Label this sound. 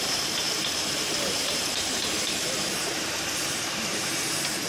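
chisel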